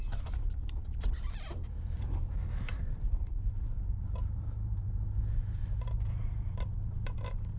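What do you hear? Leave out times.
Sailboat's inboard engine idling with a steady low rumble, while short knocks and clicks come from a boat hook and mooring line being handled at the bow.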